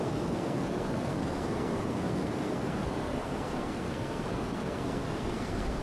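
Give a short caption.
Steady rushing noise of sea surf and wind, an even hiss with no distinct events.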